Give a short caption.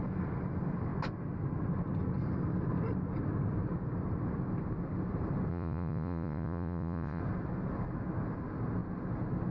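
Steady road and wind noise inside a car at highway speed.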